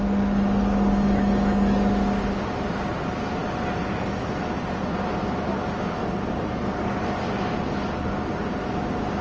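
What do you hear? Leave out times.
Steady drone of an icebreaker's deck machinery.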